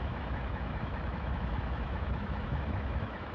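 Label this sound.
truck engine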